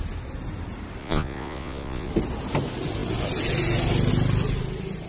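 A motorcycle passing close by, its engine swelling to a peak about three and a half seconds in and then fading. A few sharp knocks come before it.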